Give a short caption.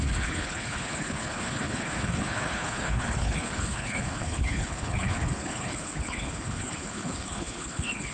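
Summer evening field ambience: a steady high insect drone, with many short bird chirps scattered through it and a gusty low rumble of wind on the microphone.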